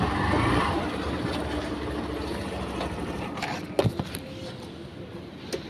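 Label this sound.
motorcycle engine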